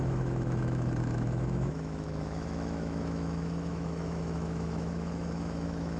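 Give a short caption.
A small engine droning steadily in flight, over a steady rush of noise.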